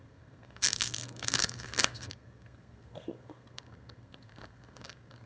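Foil wrapper of a hockey card pack torn open in one loud rip lasting about a second and a half, followed by light crinkling and soft ticks as the wrapper and cards are handled.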